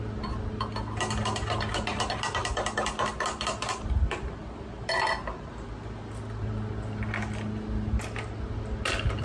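Metal straw stirring coffee in a ceramic mug, a fast run of clinks for a couple of seconds. Then a single loud crack near the middle and a few scattered knocks later on as ice cubes are worked out of a plastic tray into the mug, over a steady low hum.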